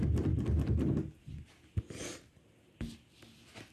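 Handling noise from a phone being moved about: a dense rubbing rustle for about the first second, then a brief hiss and a few separate sharp clicks.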